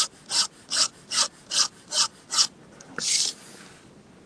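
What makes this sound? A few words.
pen on paper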